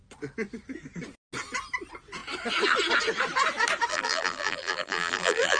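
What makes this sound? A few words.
laughter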